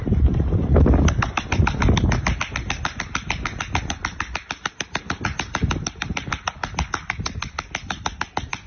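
A seal patting its belly with a front flipper, a fast, even run of sharp slaps starting about a second in. Before it come a few low, rumbling thumps.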